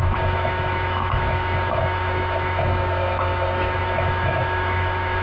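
Steady low electrical hum, with a few faint ticks scattered through it.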